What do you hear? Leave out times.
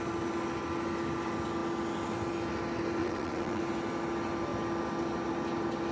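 A motor running steadily with a constant hum.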